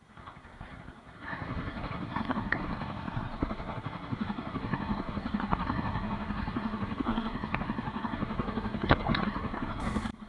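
Small wooden fishing boat's engine running steadily under way, faint, with a fast even beat. About one and a half seconds in it grows a little louder, and two sharp clicks or knocks sound close together near the end.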